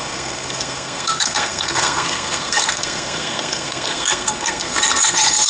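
Light metallic clicks and clinks as a metal cylinder head gasket is fitted over the studs of a motorcycle engine's cylinder and its cam chain is handled. The clicks are scattered, grow busier and are loudest near the end.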